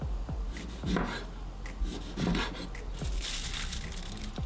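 Kitchen knife slicing through a lemon and knocking on a wooden cutting board: two strikes about a second and a half apart, the first louder. A short rustle follows near the end.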